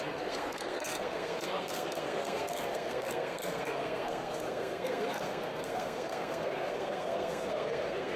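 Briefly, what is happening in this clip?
Steady crowd chatter in a large hall. Over it, flurries of sharp metallic clicks come from a balisong (butterfly knife) being flipped close by, as its handles and latch knock together.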